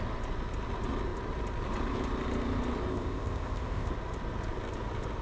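KTM 390 Adventure's single-cylinder engine running at a steady cruise on a gravel track. A dense, even low rumble of wind and road noise sits under it.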